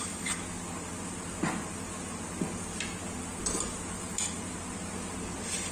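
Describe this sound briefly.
Steel serving spoon clinking and scraping against an aluminium pressure cooker and a plate as rice is scooped out and served: a scattering of short, sharp clinks, about nine in all.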